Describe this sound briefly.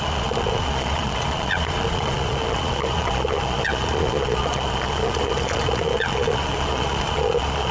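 Animal calls.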